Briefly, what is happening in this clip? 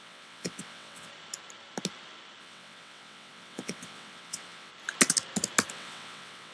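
Typing on a computer keyboard: scattered single keystrokes.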